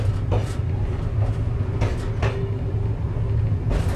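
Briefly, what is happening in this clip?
Amtrak Silver Star passenger train rolling along the track, heard from inside the car: a steady low rumble with irregular sharp clicks and knocks from the wheels on the rails.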